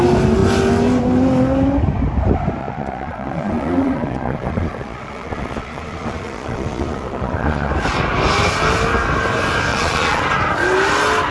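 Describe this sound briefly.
Two drift cars, a red Ford Mustang and a blue coupe, sliding in tandem.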